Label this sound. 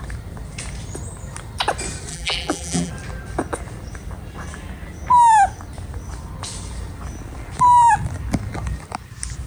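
animal call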